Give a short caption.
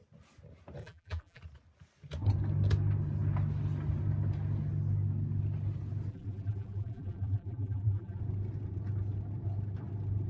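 A few clicks.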